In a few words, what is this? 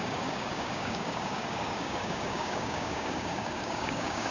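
rushing noise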